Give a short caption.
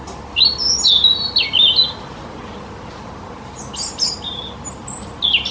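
European robin singing.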